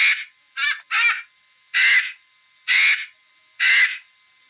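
Steller's sea eagle calling: seven short, harsh, barking calls about a second apart, two of them in quick succession about half a second in.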